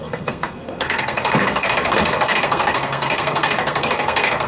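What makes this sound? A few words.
lowering device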